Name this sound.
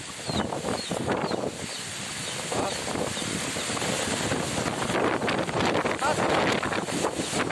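wind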